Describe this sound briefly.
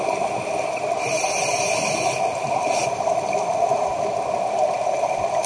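Scuba diver breathing through a regulator underwater.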